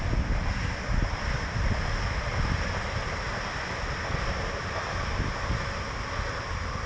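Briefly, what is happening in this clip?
Wind buffeting the action camera's microphone while it moves along at speed.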